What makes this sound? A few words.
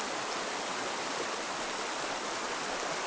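creek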